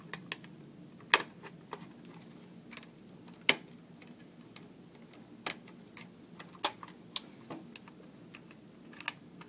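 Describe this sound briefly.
Small flat screwdriver prying at the plastic back housing of an Allen-Bradley PanelView 600 Plus operator panel: sharp plastic clicks and snaps at irregular intervals, about eight in all.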